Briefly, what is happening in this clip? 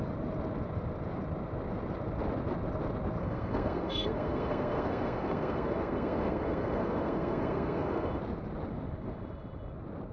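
Motorcycle riding noise heard from the rider's seat: a steady rush of wind and engine at highway speed.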